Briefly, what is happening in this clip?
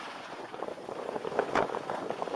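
Skis scraping and carving over packed snow.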